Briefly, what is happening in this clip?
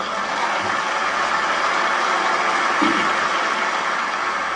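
Large theatre audience applauding.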